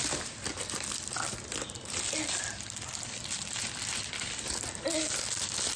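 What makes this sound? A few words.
plastic bag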